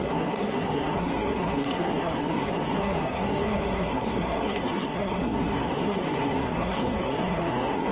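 Fried chicken being torn apart by hand and eaten, a few faint clicks and squishes over a steady background hum and hiss.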